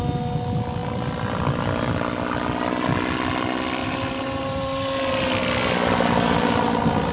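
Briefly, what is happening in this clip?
Raptor E 700 electric RC helicopter flying on a 10S pack with a Scorpion brushless motor: the spinning rotor blades buzz under a high drivetrain whine. The sound swells and sweeps up and down in pitch several times as the helicopter passes back and forth.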